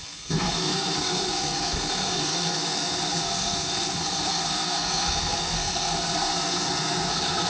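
GWR 5101 class 2-6-2 tank locomotive No. 4110 standing in steam and letting off steam. A loud, steady rush of steam with a shrill tone running through it starts suddenly about half a second in and breaks off briefly near the end.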